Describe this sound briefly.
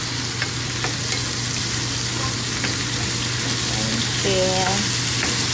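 Kimchi sizzling in a nonstick frying pan as it is stirred with a wooden spoon, with light clicks of the spoon against the pan now and then.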